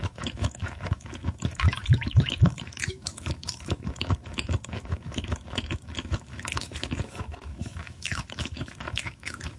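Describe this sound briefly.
Close-miked chewing of raw Chinese herring, with wet, crunchy bites and mouth clicks.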